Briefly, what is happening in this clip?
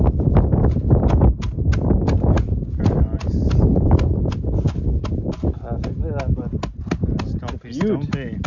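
Wire mesh rattling and clinking while it is folded into a basket, with knocks of a wooden stick stomping the folded mesh down onto gravel.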